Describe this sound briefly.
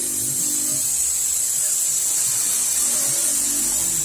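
CNC mill's end mill cutting the optic pocket into the top of a steel pistol slide, with coolant or air nozzles on the cut.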